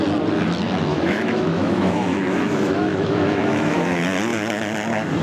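250-class motocross bike engines revving hard, their pitch rising and falling as riders work the throttle through turns and jumps, with a warbling rev near the end.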